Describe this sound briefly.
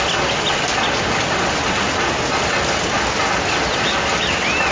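Steady rain falling: a dense, even hiss full of small drop ticks.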